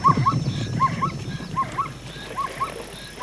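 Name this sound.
animal call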